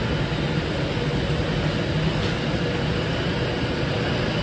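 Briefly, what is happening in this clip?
Long Avanti West Coast electric passenger train rolling slowly past, a steady rumble of wheels on rail with a thin high squeal.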